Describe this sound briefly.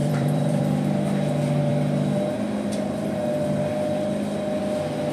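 A C151 metro train standing at the platform with its doors open: a steady low electrical hum of several tones from its onboard equipment.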